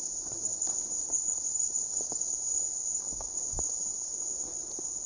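Steady, high-pitched insect chirring, like crickets, that runs on without a break, with a few faint knocks beneath it.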